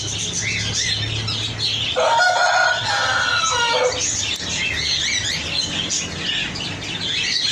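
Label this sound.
lovebird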